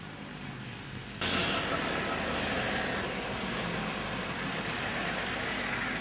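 Police pickup truck driving past close by: a steady noise of engine and tyres on the road that comes in suddenly about a second in.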